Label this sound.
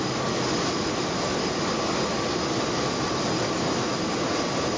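gas engine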